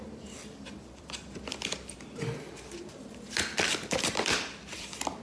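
Oracle cards being handled and shuffled in the hand: soft scattered rustles and taps, then a brief run of sharper card snaps and slaps about three and a half seconds in.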